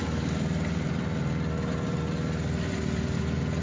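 A fishing boat's motor running steadily at trolling speed, an even low hum.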